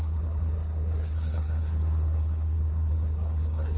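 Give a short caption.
Steady low drone of the boat's engines running, with faint voices in the background and a few short clicks and knocks.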